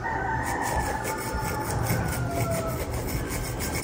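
Small glass jar rubbing flour through a fine stainless-steel mesh sieve: a faint scraping with a thin squeak that slides slightly down in pitch, and light ticks of the mesh. A sharp tap near the end.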